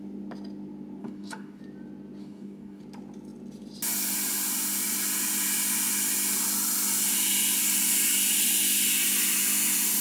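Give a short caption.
GAAHLERI Swallowtail trigger-type airbrush, fitted with a fan-pattern air cap and a 0.5 mm nozzle, spraying black paint in four bursts of hiss.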